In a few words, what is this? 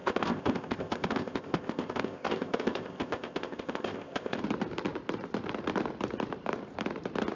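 fireworks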